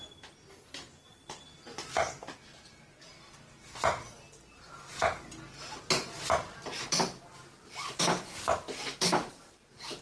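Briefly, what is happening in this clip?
A cleaver slicing a peeled bottle gourd into rounds, each cut ending in a knock on a wooden chopping board.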